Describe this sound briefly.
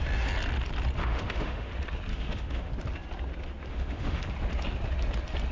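Mountain bike ridden fast down a rough trail: wind buffets the action-camera microphone with a heavy rumble, the tyres roll noisily over the ground, and the bike rattles and clatters over bumps throughout.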